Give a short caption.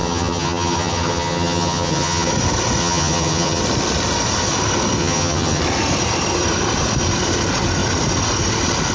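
Steady drone of aircraft engines, with a thin high whine held through most of it.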